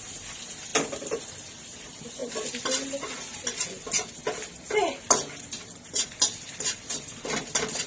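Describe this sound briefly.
Chopped garlic sizzling in hot oil in a wok, the hiss starting as it is tipped in, with a slotted spatula scraping and clicking against the pan at irregular moments as the garlic is stirred.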